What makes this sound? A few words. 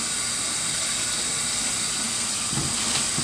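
kitchen faucet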